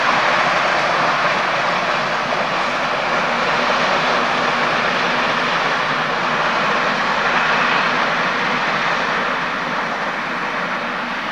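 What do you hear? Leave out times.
Locomotive-hauled passenger train running past at a distance.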